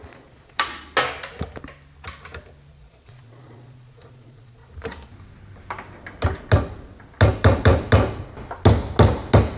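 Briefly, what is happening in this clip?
Claw hammer tapping a metal retaining clip onto a parking brake cable end held in a bench vise. A few light clicks of the parts being fitted by hand come first.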